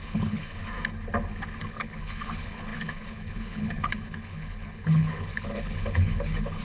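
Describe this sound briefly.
Water rushing and splashing along the hull of a heeled sailboat under way, with wind buffeting the microphone and a few sharp knocks scattered through.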